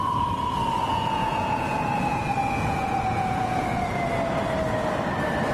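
Police motorcycle siren sounding one long wail that slides slowly and steadily down in pitch, over a steady low rumble.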